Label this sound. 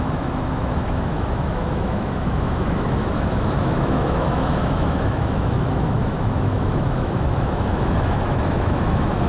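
road traffic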